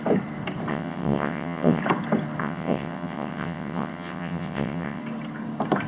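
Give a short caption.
Small waves lapping and slapping against a sit-on-top kayak's hull in irregular light splashes, over a faint low steady hum.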